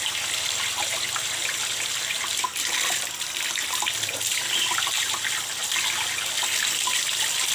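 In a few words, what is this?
running water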